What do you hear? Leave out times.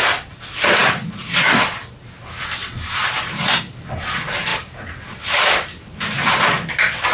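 Pages of a Bible being leafed through.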